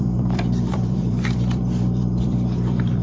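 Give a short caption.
Folded mini tripod being handled, its plastic parts giving scattered light clicks and taps.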